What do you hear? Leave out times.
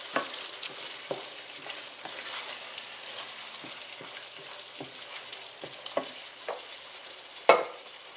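Meat sauce sizzling and bubbling in a ceramic skillet while a wooden spoon stirs it, scraping and knocking against the pan in irregular clicks.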